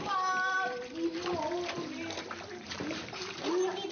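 Children's voices over water splashing and sloshing in a shallow paddling pool.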